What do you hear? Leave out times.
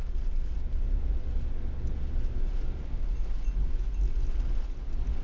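Steady low rumble of a camping car driving on a wet road, engine and tyre noise heard from inside the cab.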